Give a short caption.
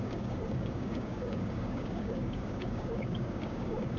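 Steady low rumble of idling vehicle engines, a fire engine among them.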